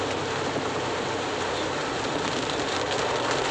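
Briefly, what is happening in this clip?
Heavy rain on the car's roof and windscreen, heard from inside the moving car, with tyres hissing on the flooded road: a dense, steady rush.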